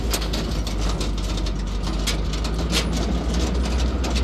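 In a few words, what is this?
engine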